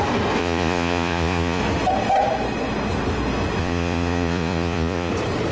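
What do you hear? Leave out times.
SL Hitoyoshi steam train heard from inside a passenger coach while running.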